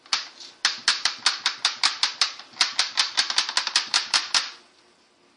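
A seal (chop) dabbed repeatedly into red seal paste in a porcelain dish to ink it: about twenty sharp taps, roughly five a second, with a short pause near the middle.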